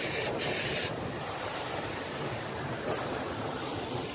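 High-pressure washer jet hissing as it sprays a truck's wheels and chassis. The loud hiss cuts off about a second in, leaving a softer, steady rush of noise.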